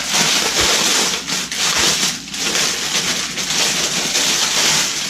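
Clear plastic bag and packaging rustling and crinkling as it is handled, with louder crackles about a half, one and a half and four and a half seconds in.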